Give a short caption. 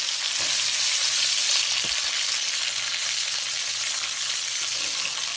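Sliced onions and freshly added green garlic sizzling in hot oil in a metal pot, frying for a saag tadka, with a steady hiss as they are stirred with a ladle. A few light clicks of the ladle against the pot.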